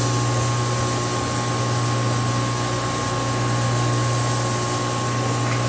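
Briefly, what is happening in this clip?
Air-abrasion unit and its blasting cabinet running: a steady hum under a constant hiss.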